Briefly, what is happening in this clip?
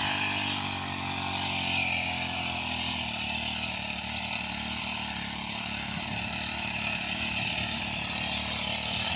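Small two-stroke engine of a backpack power sprayer running steadily at working speed, driving spray out through a pipe boom of nozzles.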